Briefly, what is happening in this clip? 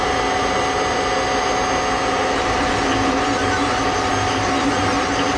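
A 3D printer humming steadily, with a few fixed whining tones.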